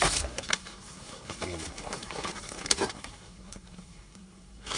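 Plastic blister packaging and a cardboard box being handled as a carded action figure is lifted out: light rustling and a few scattered clicks, loudest in the first half second.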